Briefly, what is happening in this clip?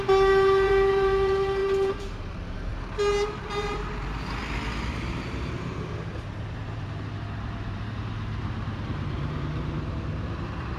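Trucks in a passing convoy sounding their horns.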